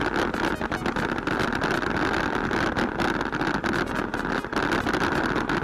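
Mountain bike riding fast down a rough dirt trail, heard from a camera mounted on the rider or bike: wind rushing over the microphone, with constant rattling and clatter as the tyres and frame hit bumps.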